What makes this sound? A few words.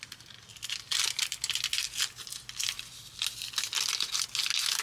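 plastic packet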